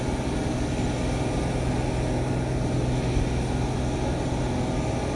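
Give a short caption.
A truck's engine running steadily nearby, a loud, unbroken low drone that slowly gets a little fainter.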